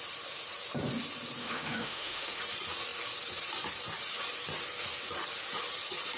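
Chopped tomatoes, onions, coriander and mint sizzling in hot oil in a pressure cooker pot, stirred with a slotted spoon that scrapes against the pot bottom in repeated, uneven strokes.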